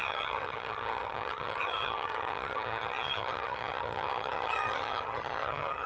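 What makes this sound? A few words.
chickens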